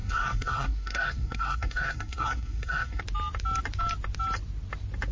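Telephone keypad dialing a mobile number: about eleven short touch-tone (DTMF) beeps, each a two-note tone, keyed at an uneven pace of roughly two a second, with faint clicks of the buttons.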